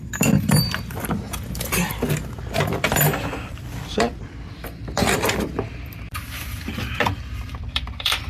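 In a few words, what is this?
battery cables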